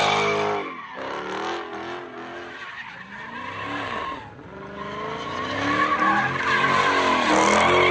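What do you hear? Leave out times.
Dodge Charger doing donuts: the engine revs up and down over and over while the rear tires squeal, spinning against the pavement.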